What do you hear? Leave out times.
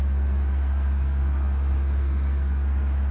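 An engine idling steadily: a constant low drone that does not change.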